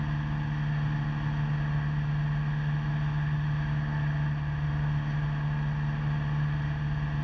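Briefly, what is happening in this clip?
Cessna 172's piston engine and propeller in flight, heard from inside the cabin: a loud, steady drone that holds the same pitch and level throughout.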